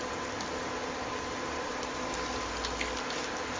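Egg and grated beetroot frying in a pan with a steady sizzling hiss, with a few light taps of a wooden spatula against the pan as the egg is stirred in.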